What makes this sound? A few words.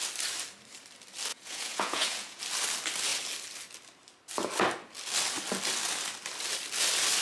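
plastic bag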